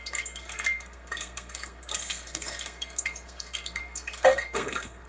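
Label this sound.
hot oil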